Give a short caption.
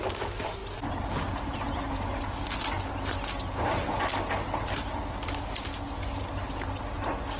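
Fresh tea shoots being snapped off the bushes by hand, with the leaves rustling: many short, crisp snaps at irregular intervals.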